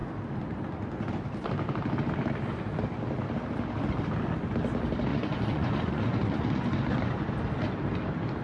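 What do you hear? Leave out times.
Fireworks display: a steady spread of distant bursts.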